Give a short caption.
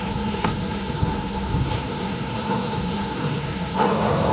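Gravity-feed compressed-air spray gun hissing steadily as it sprays a finish coat onto a wooden table.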